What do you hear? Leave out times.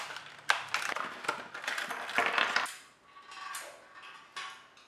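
Scissors cutting and crackling open a stiff plastic blister pack holding a new 9-speed bicycle chain, with the chain's metal links clinking as it is handled.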